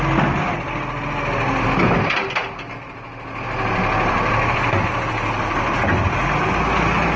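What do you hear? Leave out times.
Side-loader garbage truck working its hydraulic bin-lift arm: the engine runs and revs with a rising and falling whine as wheelie bins are lifted and tipped into the hopper, with a few knocks of the bins and arm.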